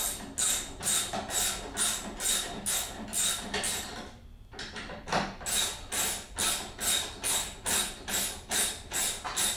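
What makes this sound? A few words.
ratchet wrench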